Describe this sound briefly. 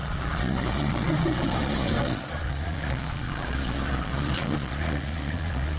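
Nissan Patrol ute's engine working under load as it crawls up a steep, rutted washout, its revs stepping up and down.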